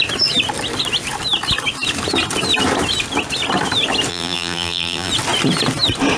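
A brood of young chicks peeping without pause: many short, high chirps that slide down in pitch, several a second and overlapping.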